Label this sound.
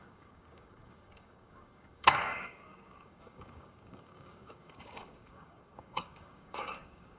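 boat motor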